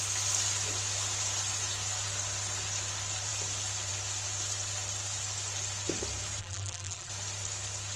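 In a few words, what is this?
frying food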